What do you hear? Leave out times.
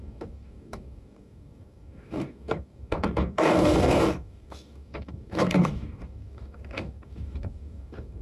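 Hand file rasping across a chainsaw's steel cutter tooth.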